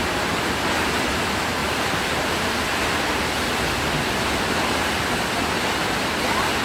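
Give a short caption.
Waterfall pouring steadily into a rocky pool: a constant, even rush of falling water.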